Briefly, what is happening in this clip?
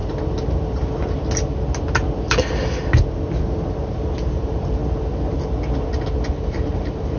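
Scattered light metallic clicks and clinks of hand tools and small parts while a three-phase alternator is taken apart, over a steady low hum.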